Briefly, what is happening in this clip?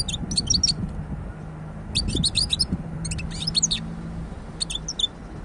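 European goldfinch singing.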